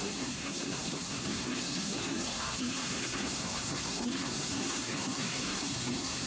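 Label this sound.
water tap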